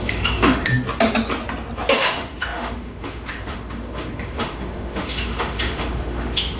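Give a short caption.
Metal spoons and chopsticks clinking and scraping against a frying pan and bowls while eating.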